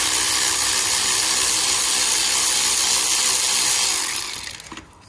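Cordless power tool running steadily as it spins out a bolt on the engine's timing belt cover, winding down about four and a half seconds in.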